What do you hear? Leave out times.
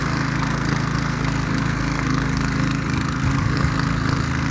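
Ruris DAC 7000 ACC2 motor hoe's engine running steadily under load while its rotary tines churn through dry garden soil.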